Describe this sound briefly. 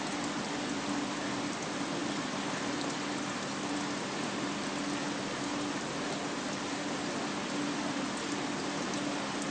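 Marine aquarium's water circulation running: a steady rush of flowing, trickling water with a low steady pump hum underneath.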